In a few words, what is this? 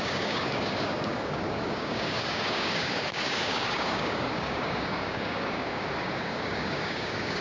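ocean waves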